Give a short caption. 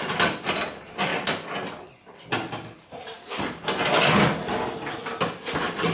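Metal sprayer parts and bolts clinking and clanking as brackets are fitted and bolted on, with scattered sharp knocks.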